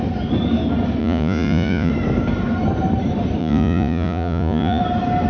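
Train running on the rails with a steady rumble, and high, wavering wheel squeal that comes and goes over it.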